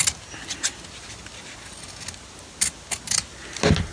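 Fabric scissors snipping fabric: a few short, scattered snips, then one much louder snap near the end.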